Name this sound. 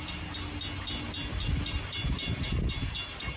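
crossing bell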